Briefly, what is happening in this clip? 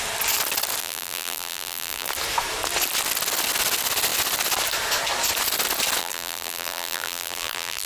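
Hand brace and auger bit boring a 3/4-inch hole in wood: a steady scratchy rasp of the bit cutting.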